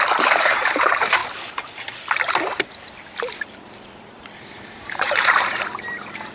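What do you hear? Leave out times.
A bass hitting a rubber topwater frog with a long splash.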